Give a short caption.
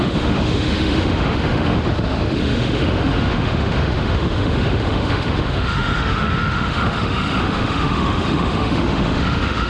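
Rental racing kart's engine running at race pace, heard onboard, with tyres squealing in several short bursts through the corners.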